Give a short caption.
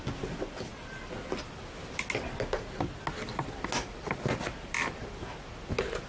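Wooden jigsaw puzzle pieces clicking and tapping against each other and the wooden puzzle tray as they are handled and fitted in. Irregular light clicks, with a few sharper knocks.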